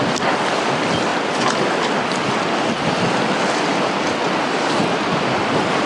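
Steady rushing noise of wind and choppy sea water, with a few brief sharp ticks.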